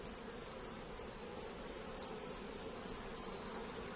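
A cricket chirping in an even rhythm, about three high chirps a second, over the faint hum of honeybees flying around their hives.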